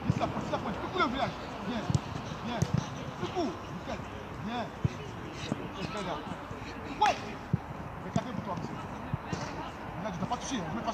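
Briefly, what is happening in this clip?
Outdoor training-pitch ambience: faint children's voices and calls in the distance, with scattered sharp knocks.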